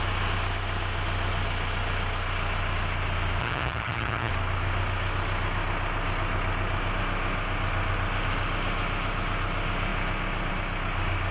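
Sonalika Tiger tractor's diesel engine idling steadily.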